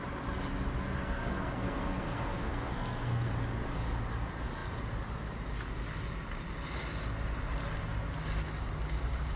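Worx Landroid M500 Plus robotic lawn mower running as it drives itself over the grass, a low steady motor hum.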